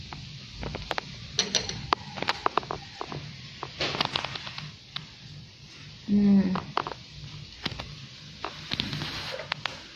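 Metal chopsticks clicking and scraping against a ceramic bowl as instant noodles are stirred and lifted, in many short irregular clicks. A short hummed "mm" a little past halfway.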